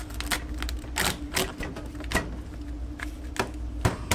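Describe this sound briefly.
Cooked lobsters being handled and split on stainless steel: irregular clicks, knocks and clatter of hard shell and steel tools against the steel counter and tray, a few louder knocks among them, over a steady low hum.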